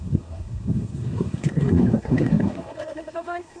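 Running footsteps thudding on a grassy slope during a hang glider's launch run. About three seconds in, a person lets out a long held whoop as the glider lifts off.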